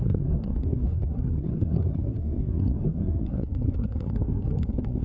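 Onboard ride noise from a vehicle travelling along a gravel road: wind on the microphone and tyres on loose gravel make a loud, dense low noise, broken by quick, irregular knocks and rattles.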